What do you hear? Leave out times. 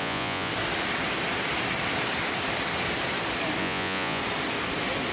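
Steady heavy rain falling on flooded pavement and grass: an even hiss with no breaks.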